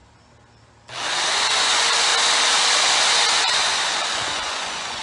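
Corded jigsaw with a scroll blade cutting through half-inch MDF: the saw starts suddenly about half a second in and runs steadily, fading a little toward the end.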